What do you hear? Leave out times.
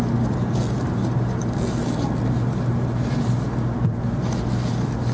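Steady electrical hum of an N700 series Shinkansen standing at the platform, its onboard equipment running, heard from inside the car. It is several low held tones over a noisy background.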